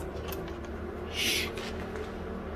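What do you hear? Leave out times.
Small metal clicks and scrapes of hand-fitting a drill bit in a milling machine's drill chuck and lining it up over the workpiece, with the machine not yet running.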